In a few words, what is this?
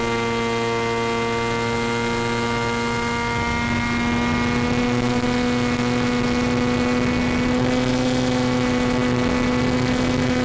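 RC plane motor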